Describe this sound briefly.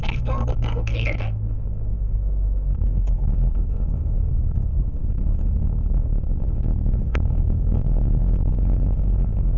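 A car driving along, heard as a low, steady rumble of engine and road.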